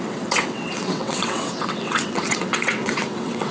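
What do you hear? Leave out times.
A pug chewing and biting watermelon: irregular short clicks and smacks of eating go on throughout, with a faint steady hum behind them.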